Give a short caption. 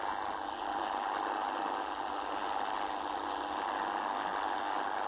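Shortwave static and hiss from an XHDATA D-808 radio's speaker tuned to 15,400 kHz.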